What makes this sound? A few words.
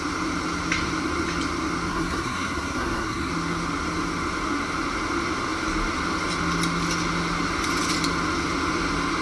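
wind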